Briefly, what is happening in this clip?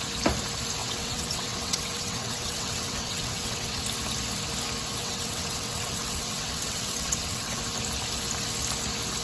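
Filo-pastry briouates deep-frying in hot oil: a steady, soft sizzle with a few small pops.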